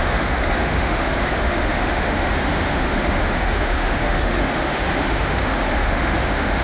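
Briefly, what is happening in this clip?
Creek water flowing over rocks: a steady, even rushing, with a low rumble underneath.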